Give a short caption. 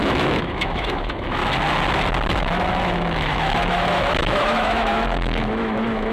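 Dashcam audio from inside a car at highway speed: loud, steady road and wind noise with several knocks and rattles.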